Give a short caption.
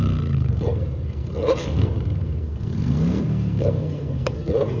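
Several superbike engines being revved, their pitch sweeping up and down again and again.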